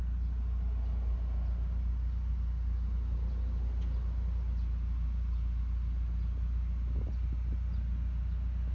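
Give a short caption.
Nissan Silvia S13's engine idling, a steady low drone. There are a few sharp knocks over it.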